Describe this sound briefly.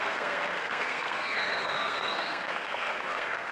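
Live audience applauding and laughing after a punchline, with individual voices rising out of the crowd noise.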